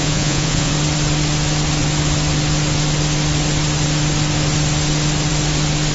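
Steady hiss with a low, constant electrical hum, the background noise of a silent film transfer.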